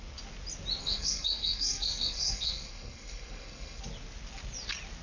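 A bird chirping: a quick run of short, high chirps in the first half, then a few fainter ones, over a steady low rumble.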